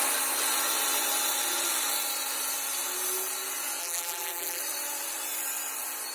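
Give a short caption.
Handheld angle grinder with a diamond blade cutting into a granite vanity top, a steady grinding whine.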